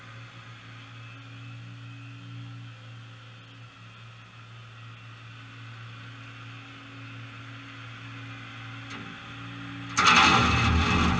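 Massey Ferguson 2850 tractor engine running steadily as the loader comes alongside; about ten seconds in, a bucketload of item 4 crushed stone pours from the front-end loader bucket into a dump trailer with a sudden loud rush and rattle of gravel.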